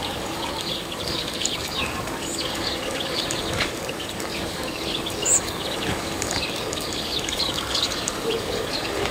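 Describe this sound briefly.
Flock of European goldfinches, with some greenfinches, calling while feeding: many short, high calls overlapping throughout, and a few sharp clicks.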